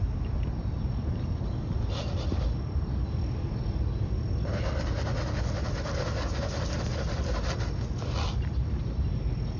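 Bird seed being poured and scattered onto the ground: a grainy, pattering hiss lasting about four seconds from around the middle, after a shorter burst about two seconds in. A faint steady insect tone carries on underneath.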